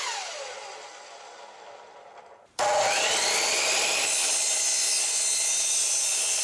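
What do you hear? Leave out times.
Electric miter saw cutting thin-wall PVC pipe: the motor runs steadily.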